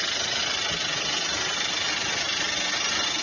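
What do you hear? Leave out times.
ProDrill PD-90 excavator-mounted rock drill drilling into rock: a loud, steady machine noise from the drill and the excavator's engine, with no let-up.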